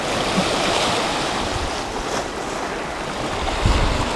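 Small sea waves washing and breaking over a seaweed-covered rocky shoreline in a steady surf wash. Near the end, low rumbles of wind buffeting the microphone come in over it.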